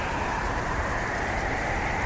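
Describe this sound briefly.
Added soundtrack.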